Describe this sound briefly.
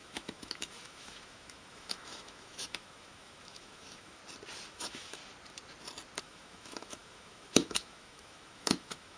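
Craft knife tip scoring a curved line into thin wood sheet in short, repeated scratching strokes, going over the line again to cut it deeper.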